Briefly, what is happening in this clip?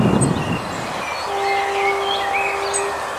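Outdoor spring birdsong from several small birds, many short chirps and trills over a steady background hiss.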